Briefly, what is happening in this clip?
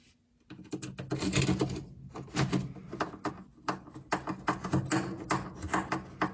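Phillips screws being driven with a screwdriver to mount a Whirlpool top-load washer's shifter (position) switch on its transmission: quick runs of small clicks in two spells.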